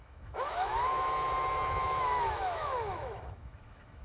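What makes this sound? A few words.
chainsaw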